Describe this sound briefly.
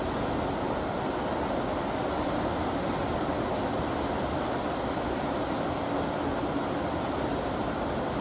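Steady roar of breaking surf mixed with the running engines of wooden fishing boats motoring out through the waves.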